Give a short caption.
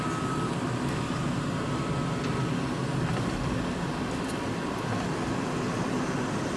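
Electric car driving at steady speed on an asphalt road, heard from inside the cabin: a steady low rumble of tyre and road noise with no engine sound, and a few faint ticks.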